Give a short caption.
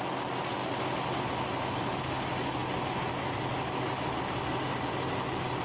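Fire truck's engine and pump running steadily, a constant hum under a broad hiss.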